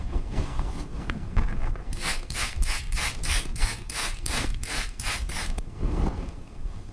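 A soft pad rubbing over the skin, then a quick run of about a dozen hissing puffs from a facial mist spray bottle, about three a second, as toner is sprayed onto the face.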